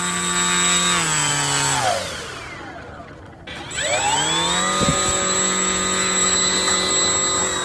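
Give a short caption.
Brushless electric motor and propeller of an RC model Cessna 152 taxiing.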